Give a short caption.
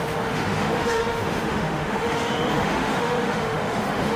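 Loaded flatcars of a welded-rail train rolling steadily past, the noise of steel wheels running on the rails, with wind noise on the microphone.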